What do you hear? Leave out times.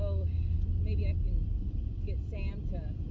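Steady low rumble of a vehicle's engine and road noise heard inside the cab, with a woman's voice speaking in short snatches over it.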